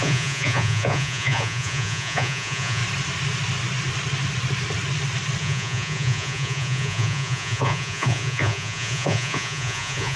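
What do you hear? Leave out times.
Chili spice paste with lemongrass and lime leaves sizzling gently as it is slowly sautéed in a nonstick wok.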